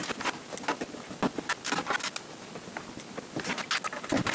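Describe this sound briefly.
Light, scattered clicks, taps and scrapes of a screwdriver and small screws on the plastic case of an Atari 1040STF as it is screwed back together.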